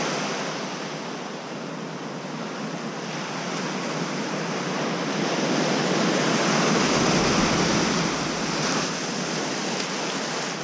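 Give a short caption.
Surf breaking and washing up a sandy beach, with wind buffeting the microphone.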